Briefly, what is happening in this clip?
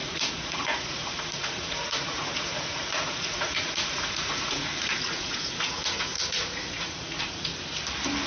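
Peanuts deep-frying in hot oil in a wire-mesh basket in a steel kadai: a steady sizzle with frequent sharp pops and clicks.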